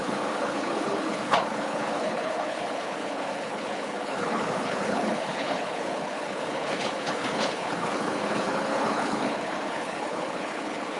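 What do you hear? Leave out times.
Steady mechanical running of a heavy-transport truck's machinery.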